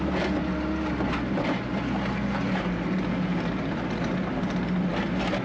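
Tracked skid steer's engine running loud and steady under load as the bucket digs in and pushes dirt, heard from inside the cab, with scattered sharp clicks and knocks.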